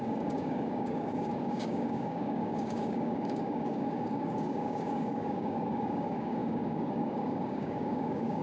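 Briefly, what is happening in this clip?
Running noise of an E2 series Shinkansen heard from inside the car in a tunnel: a steady rumble with a held tone on top and a few faint clicks.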